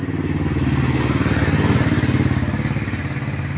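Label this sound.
vehicle engine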